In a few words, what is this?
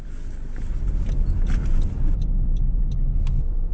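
car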